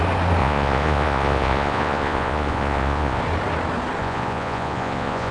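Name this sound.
engine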